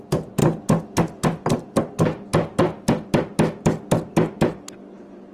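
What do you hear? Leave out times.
Stone pestle pounding garlic and hot pepper in a granite-style stone mortar.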